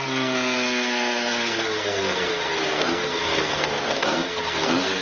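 Yamaha Aerox scooter's two-stroke engine, tuned with a Polini Evo 1 kit, a 24 mm Dell'Orto carburettor and a Polini For Race exhaust, running on a dynamometer. The revs fall away from high over about two seconds after a full-throttle run, settle lower, then are blipped briefly a few times.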